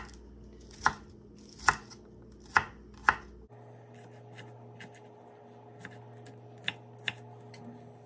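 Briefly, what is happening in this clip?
Kitchen knife chopping small onions on a wooden cutting board: irregular sharp knocks of the blade on the board.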